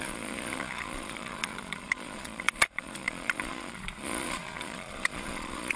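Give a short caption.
Dirt bike engine running hard as it is ridden along a rough trail, its pitch rising and falling again and again with the throttle and gear changes, with short rattling ticks from the bumpy ground.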